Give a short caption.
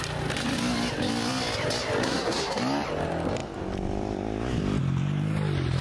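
Dirt bike engines revving, the note rising and falling again and again as the throttle is worked.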